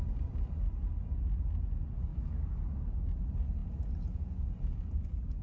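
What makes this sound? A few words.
car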